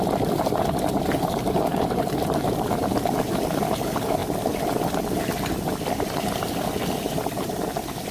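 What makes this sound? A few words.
boiling water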